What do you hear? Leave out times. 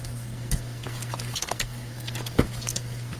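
Scattered sharp clicks and taps of tools working on a small circuit board held in a vise while solder is cleared from its holes, over a steady low hum.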